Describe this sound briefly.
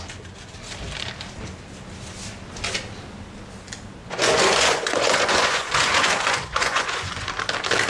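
Parchment paper rustling and crinkling as it is handled over rolled tart dough, coming and going irregularly.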